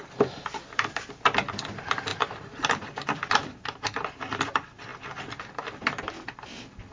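Irregular small clicks, taps and scrapes of the radio's magic-eye tuning indicator tube being handled and fitted into place behind the wooden cabinet's front hole. The clicks fall thickly at first and thin out near the end.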